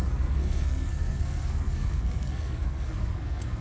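Steady low rumble of a car driving, engine and road noise heard from inside the cabin.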